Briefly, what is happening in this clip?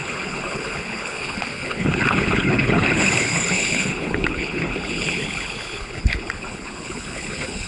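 Scuba diver breathing through a regulator underwater.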